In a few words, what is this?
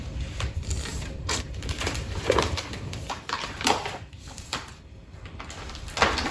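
handling noise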